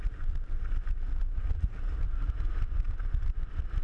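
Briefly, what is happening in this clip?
Wind rushing over an action camera's microphone during a fast downhill mountain bike descent, with a constant clatter of small knocks and rattles from the bike running over rough dirt, boards and gravel.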